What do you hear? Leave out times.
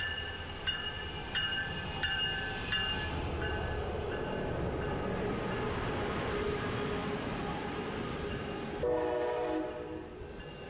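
Amtrak passenger train led by a Siemens SC-44 Charger diesel-electric locomotive sounding its horn.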